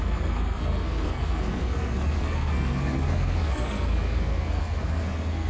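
Street traffic on a rain-soaked road: cars driving past, a steady hiss of tyres on wet asphalt over a low rumble.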